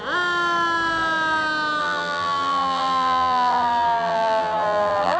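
Fire engine siren wailing: its pitch rises about half a second in, falls slowly for several seconds, then climbs sharply again near the end.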